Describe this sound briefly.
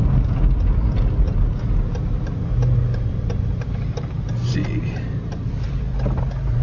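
Car interior driving noise: steady engine and road rumble.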